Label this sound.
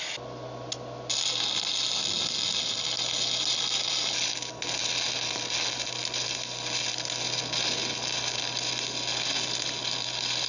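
welding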